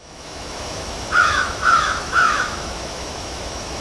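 A crow cawing three times in quick succession, each caw short and hoarse, over a faint steady hiss.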